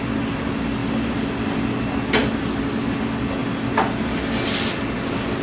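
Steady hum of restaurant kitchen machinery, with a low even tone running through it. It is broken by two light clicks, about two and three and a half seconds in, and a brief hiss near the end.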